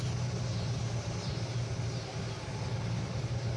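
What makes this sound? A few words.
vehicle engine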